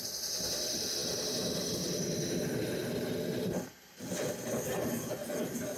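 Milling machine spindle running as a slot drill plunges through a thin 1.5 mm running-board plate, cutting chips. A high whine fades out over the first two or three seconds. The sound breaks off briefly about four seconds in, then the cutting goes on more unevenly.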